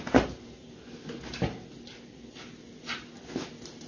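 A handful of short, sharp knocks and clicks, the loudest about a third of a second in, a few more spread through the rest.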